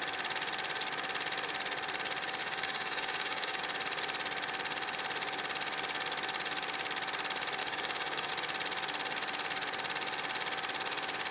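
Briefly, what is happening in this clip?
Home-movie film projector running: a steady mechanical whir and clatter with a constant hum tone.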